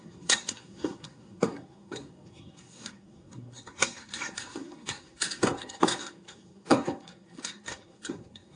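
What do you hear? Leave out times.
Stainless steel bowl knocking and clattering irregularly against the counter as soft dough is kneaded by hand in it, with a few louder clanks among the lighter knocks.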